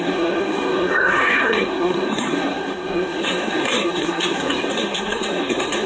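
A house cat meowing once, about a second in: a short call that rises and then falls in pitch. A few faint clicks follow.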